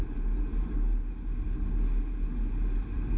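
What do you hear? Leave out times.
Astra GTC driving along the road, heard from inside the cabin: a steady low rumble of engine and tyre noise with no sudden events.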